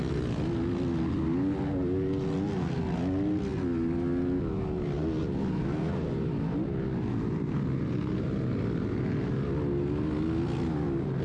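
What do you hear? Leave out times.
Small four-stroke pit bike engine heard from onboard, its pitch rising and falling over and over as the throttle is opened and closed through the track's turns and jumps. Other pit bikes' engines run close around it.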